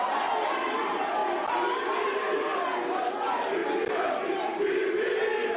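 A large crowd cheering and shouting, loud and without a break.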